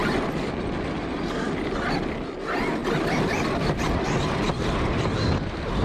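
Electric drivetrain of a Traxxas E-Revo 2 RC monster truck, heard from a camera mounted on it: the motor and gears whine, rising in pitch with each burst of throttle as it speeds up, over a dense rattle of the chassis and tyres running on cobblestones.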